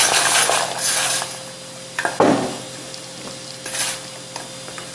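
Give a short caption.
Fingers scraping and rummaging through floured candied fruit in a small metal bowl.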